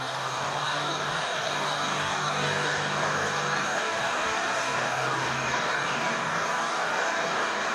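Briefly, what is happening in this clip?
Kominato Railway KiHa 200 diesel railcar running, heard from on board by the open side window: a steady diesel engine note that steps up and down in pitch.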